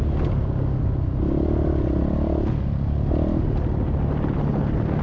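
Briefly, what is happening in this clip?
A 450cc four-stroke single-cylinder motocross bike engine heard on board while racing, revving up and falling off again and again as the rider accelerates, shifts and backs off. Wind buffets the on-board microphone, and there are scattered clattering knocks over the rough track.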